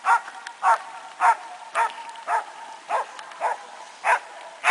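A dog barking repeatedly in a steady rhythm, about two barks a second.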